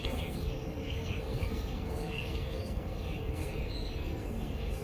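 Outdoor ambience: a steady low rumble with faint, scattered bird chirps throughout.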